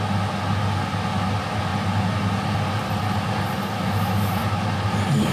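Steady electric motor hum of a kitchen extractor fan running, with a light knock near the end.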